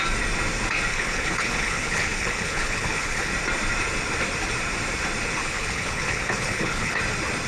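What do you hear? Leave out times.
USATC S100 0-6-0 steam tank locomotive running along the line, heard close up: a steady hiss of steam and running noise, with irregular knocks and clicks from the wheels and rail joints.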